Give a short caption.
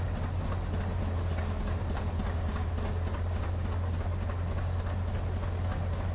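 Belt-driven threshing machine running at speed while bundles of oats are fed into it: a steady low drone with a fast, even mechanical clatter.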